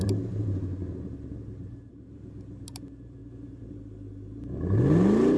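Car engine running at idle, then revved up and back down about four and a half seconds in, the loudest part.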